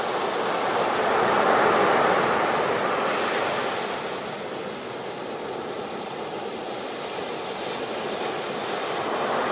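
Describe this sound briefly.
Sea surf.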